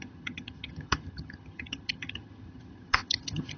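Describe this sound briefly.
Typing on a computer keyboard: quick, irregular keystrokes in short runs.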